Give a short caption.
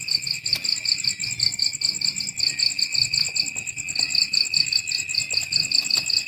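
Several crickets trilling together.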